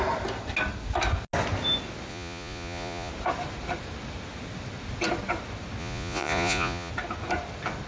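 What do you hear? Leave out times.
Screwdriver working the star-wheel adjuster of a trailer's electric drum brake: irregular metallic clicks and scraping, with a few separate sharp clicks later.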